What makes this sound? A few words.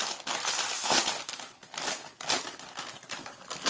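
chip bag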